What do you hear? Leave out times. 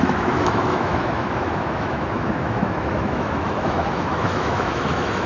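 Steady background noise.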